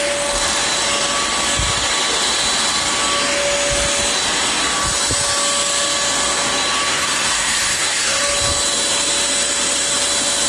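Red corded Dirt Devil handheld vacuum running steadily, a constant high motor whine over the rush of air, with a few low thumps as it is handled and bumped along the carpet.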